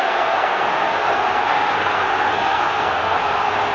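Large football crowd on packed terraces: a steady wall of massed voices that holds without let-up.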